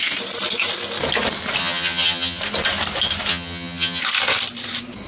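Battered egg halves deep-frying in hot oil in a steel pot, crackling and sizzling throughout, with metal clinks of the spoon and wire strainer against the pot; a loud cluster of clinks about four seconds in as the strainer lifts the eggs out.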